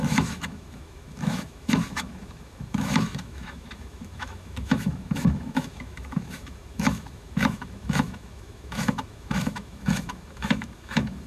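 Kitchen knife dicing a red onion on a plastic cutting board: irregular chopping knocks, about one or two a second.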